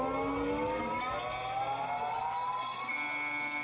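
Live blues band on stage holding a long note that slides slowly upward in pitch over about three seconds, then settles on a steady high tone near the end.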